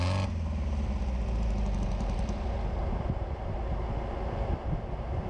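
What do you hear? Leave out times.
Sand rail engine running at a steady low speed.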